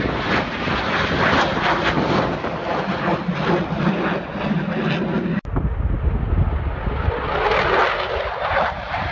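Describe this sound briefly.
Eurofighter Typhoon fighter jet's engines running loudly as it flies past, a continuous jet noise that swells and eases as it passes.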